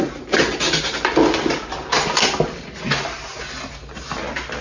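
Cardboard box being opened by hand: a few scattered taps and scrapes with rustling of the packaging, thinning out in the last couple of seconds.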